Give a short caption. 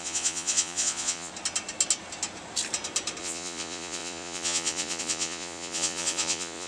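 Steady running noise of air-conditioning equipment under rapid, irregular mechanical clicking and rattling.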